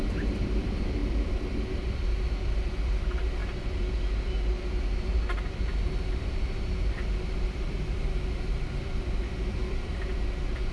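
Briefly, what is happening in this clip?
Cabin noise of a Boeing 757-300 taxiing: a steady low rumble from the idling engines and the wheels rolling on the taxiway, with a constant hum and a few faint clicks.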